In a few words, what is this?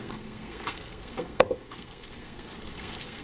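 pouring liquid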